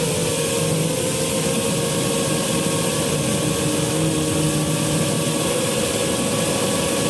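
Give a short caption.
A 5-inch FPV quadcopter's four brushless motors and propellers whining steadily in flight, heard through the onboard camera's microphone, over a constant rushing hiss of air.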